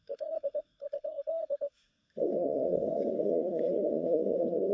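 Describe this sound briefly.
Xiegu G90 transceiver sending Morse code.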